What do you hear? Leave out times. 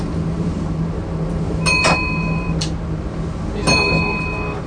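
Diesel train heard from the driver's cab rolling slowly, its engine a steady low hum.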